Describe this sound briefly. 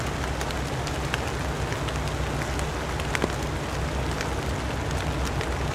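Steady rain falling on leaf litter and trees, with scattered sharp drips.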